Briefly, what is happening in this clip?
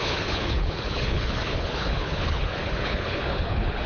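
Airbus A400M turboprop transport flying low past: loud, steady engine and propeller noise.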